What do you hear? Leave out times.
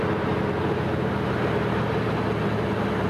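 1954 de Havilland Beaver floatplane's Pratt & Whitney R-985 radial engine and propeller running continuously as it taxis on floats.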